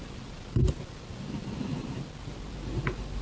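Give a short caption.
Lock picking tools clicking and tapping irregularly inside a Robur 2391 safe deposit box lock as it is being picked.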